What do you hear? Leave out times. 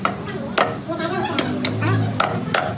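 A butcher's cleaver chopping a goat leg on a wooden log chopping block.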